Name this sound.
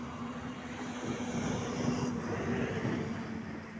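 road traffic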